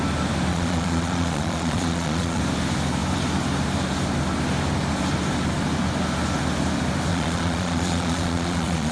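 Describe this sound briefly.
Engines of a Terex RH170 front shovel mining excavator running steadily at working speed: a loud, even mechanical drone with no breaks.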